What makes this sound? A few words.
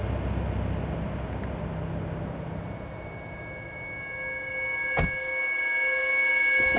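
car engine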